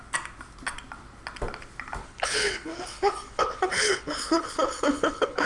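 A man laughing hard: short breathy gasps and wheezes at first, then louder laughter in quick pitched pulses from about two and a half seconds in.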